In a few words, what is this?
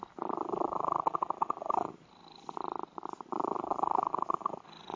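cat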